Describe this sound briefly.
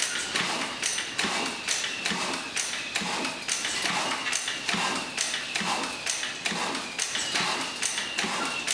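Old stationary engines running in an engine hall.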